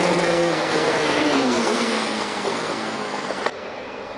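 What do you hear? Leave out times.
Prototype race car engine at speed.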